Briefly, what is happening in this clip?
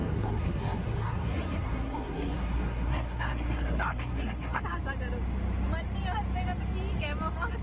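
Steady low rumble of wind on the microphone and the running of a moving auto-rickshaw, heard from inside its open passenger cabin. Voices come and go over it.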